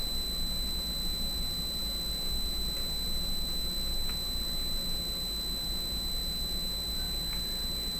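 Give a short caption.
Steady low electrical hum with a faint hiss and thin high-pitched steady tones: the background noise of the recording.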